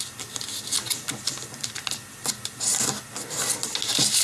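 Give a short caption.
A sheet of origami paper rustling and crinkling softly as it is folded and creased by hand.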